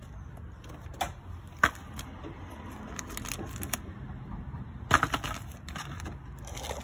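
Handling of auto parts: a new tie rod end rustling in its plastic bag and metal parts clinking on concrete. A sharp click comes about two seconds in and a quick run of clinks near six seconds, over steady low background noise.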